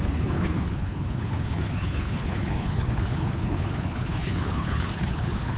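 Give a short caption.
Steady road-traffic noise with a constant low rumble.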